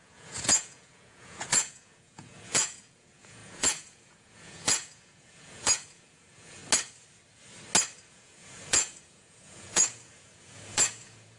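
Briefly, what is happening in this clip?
Sledgehammer blows on a steel pipe driving a large bearing onto a shaft.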